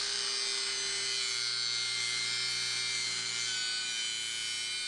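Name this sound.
angle grinder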